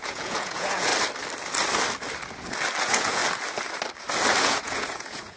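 Paper sack of seed corn rustling and crinkling as it is handled close by, in about four swells.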